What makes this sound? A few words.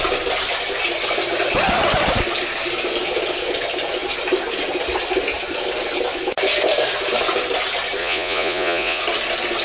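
water tap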